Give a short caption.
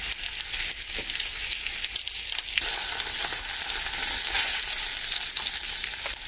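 Slices of pork belly sizzling on a hot griddle: a steady, high hiss of fat frying, with occasional light knocks.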